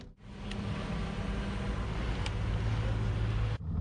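Small boat's outboard motor running at idle, a steady low hum, with a faint click or two.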